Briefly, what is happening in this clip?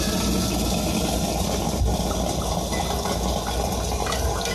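Hot water poured from a stainless stovetop kettle onto coffee grounds in a paper-filtered pour-over dripper: a faint, steady trickle.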